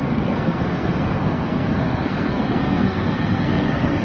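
Distant jet engine noise from a Boeing 737-800's CFM56-7B turbofans high overhead: a steady, even low rumble.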